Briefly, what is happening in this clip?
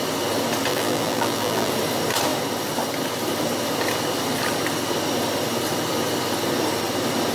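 Steady hum and rush of a fan or air-conditioning unit running in a kitchen.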